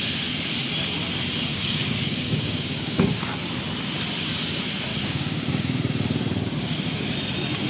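Steady outdoor background hiss with a low rumble underneath, and one brief low thump about three seconds in.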